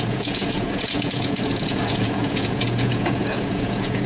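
Crispy fried tilapia crackling as it is torn apart by hand: a quick run of small, sharp crackles from about half a second to two seconds in, then a few scattered ones, over a faint low steady hum.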